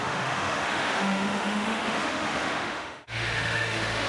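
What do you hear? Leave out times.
Ferrari 458 Italia V8 engines driving by in street traffic, several clips joined together.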